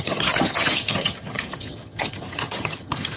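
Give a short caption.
A dachshund chewing and tearing at a treat-filled plastic snack bottle packed in a cardboard box.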